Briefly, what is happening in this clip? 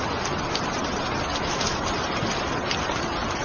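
Steady rain falling, an even hiss with scattered sharp ticks of individual drops.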